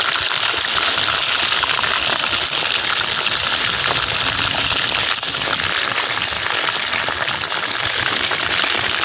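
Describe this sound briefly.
Chicken wings deep-frying in hot oil in a cast iron skillet: a steady crackling sizzle of bubbling oil.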